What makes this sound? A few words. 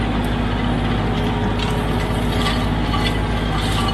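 tractor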